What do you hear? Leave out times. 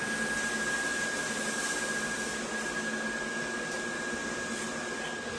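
Steady whirring of an inflatable lawn ornament's electric blower fan.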